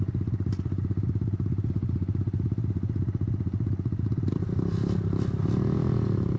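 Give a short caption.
A 2020 Honda Grom's 125 cc single-cylinder engine running while the bike is ridden.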